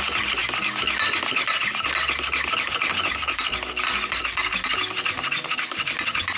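A push-down rotary whisk pumped rapidly up and down in a glass measuring cup of hot milk, in a quick run of strokes. It is frothing the milk for a latte, to about double its volume. Starts a moment in and stops just before the end.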